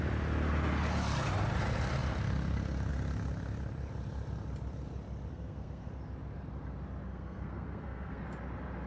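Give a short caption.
Motor vehicles passing close by on a highway one after another.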